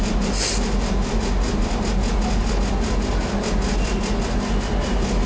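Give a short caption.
Steady low mechanical hum and rumble of background machinery.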